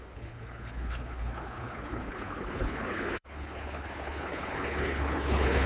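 Outdoor street noise: a steady low rumble and hiss of traffic, cutting out for an instant just under three and a half seconds in, then swelling louder near the end as a vehicle passes.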